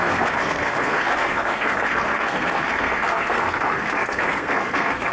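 A roomful of diners applauding steadily for an award recipient coming up to accept his award.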